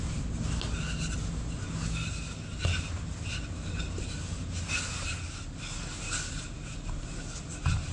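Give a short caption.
Wooden rolling pin rolling out pizza dough on a countertop: faint, soft scraping and rubbing.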